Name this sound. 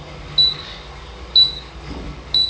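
induction cooker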